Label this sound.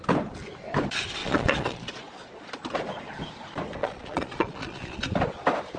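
roof tiles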